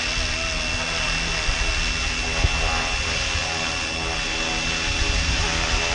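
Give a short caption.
Flywing FW450 electric RC helicopter flying overhead: the steady whir of its rotor blades with a constant high motor whine.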